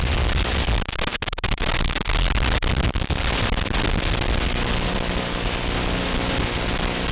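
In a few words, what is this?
radio static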